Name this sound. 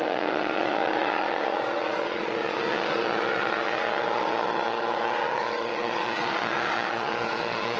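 boat engine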